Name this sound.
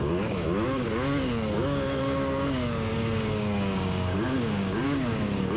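ATV engine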